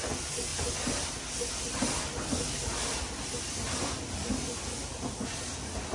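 Talyllyn Railway steam locomotive No. 1 Talyllyn, an 0-4-2 saddle tank, working uphill, heard from the coach right behind her: a loud, steady hiss of steam over the running noise of the train. The sound gets louder at the start, as the train passes between brick walls.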